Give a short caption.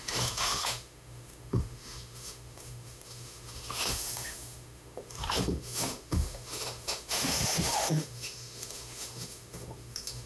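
Close-miked eating of ice cream with cookie pieces: a spoon clicking and scraping in the bowl, with chewing and crunching between bites.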